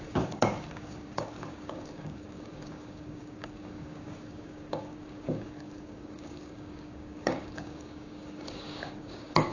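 A spoon stirring oats and yogurt in a glass jar, with scattered sharp clinks as the spoon knocks against the glass.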